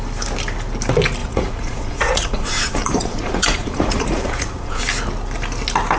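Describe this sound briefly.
Close-miked eating: wet chewing and slurping of noodles and meat, with scattered small clicks of chopsticks against bowls and dishes, over a steady low electrical hum.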